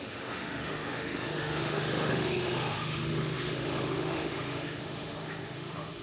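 A passing engine hum that grows louder toward the middle and then fades away.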